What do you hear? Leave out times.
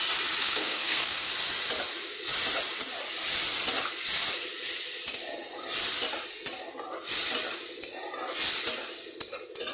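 Boiled jackfruit pieces sizzling in hot oil and masala in a kadhai just after going in.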